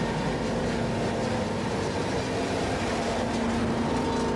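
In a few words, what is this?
truck engine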